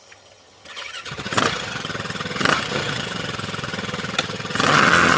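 Four-stroke single-cylinder engine of a KTM 530 dirt bike starting about a second in and running, with two sharp cracks, then revved louder near the end.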